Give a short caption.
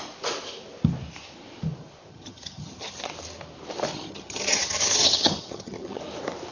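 Handling noises of a shotgun being unpacked from its hard case: the fabric gun sock rustling and sliding off the gun, with scattered clicks and light knocks.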